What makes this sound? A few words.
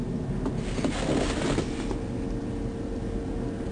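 cat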